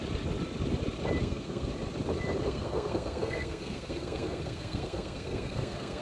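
Distant jet airliner taxiing, heard as a steady low rumble with a faint engine whine, under wind noise on the microphone. Three short high beeps sound about a second apart in the first half.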